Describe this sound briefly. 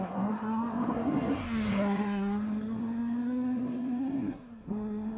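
Ford Escort RS1800 Mk2 rally car approaching at full throttle on a gravel stage, its engine note climbing steadily.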